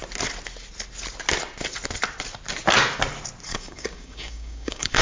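Tarot cards being shuffled and handled by hand: a run of soft rustles and light card slaps, with sharper snaps about one, two and a half and four and a half seconds in, the last the loudest.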